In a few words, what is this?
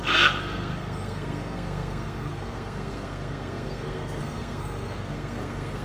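machine hum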